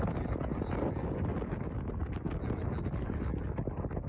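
Wind buffeting the microphone: a loud, gusting low rumble.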